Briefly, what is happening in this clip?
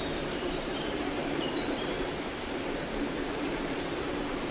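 Small birds chirping and twittering, many short calls overlapping over a faint steady hiss.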